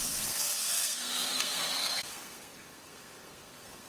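Steady hissing rub of wood being worked by hand, which cuts off abruptly just over two seconds in, leaving near silence.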